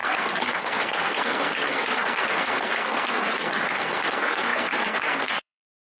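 Audience applauding, a dense, even clatter of many hands clapping that cuts off suddenly near the end.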